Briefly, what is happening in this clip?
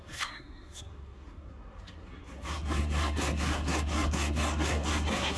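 Small fine-toothed hand saw cutting a slot down into the top end of a hard ebony axe handle, the kerf for the wedge, in quick back-and-forth strokes. The sawing comes in two runs.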